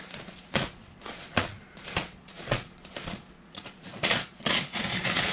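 Thick cardboard packing being worked open with a utility knife: a run of sharp, irregular clicks, then a longer scraping, crunching stretch near the end.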